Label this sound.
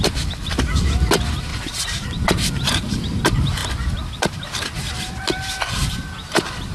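digging tool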